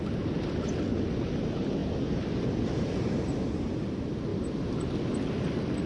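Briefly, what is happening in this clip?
Surf breaking and washing up a sandy beach under a steady, heavy rumble of wind buffeting the microphone.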